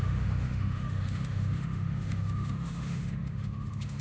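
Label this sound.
motor vehicle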